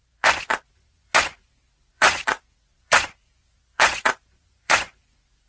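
Sharp clicks repeating at a steady pace of about one every 0.9 seconds, several of them doubled, with silence in between.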